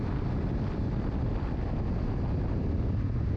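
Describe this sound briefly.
BMW F900XR's parallel-twin engine running, its note rising and falling.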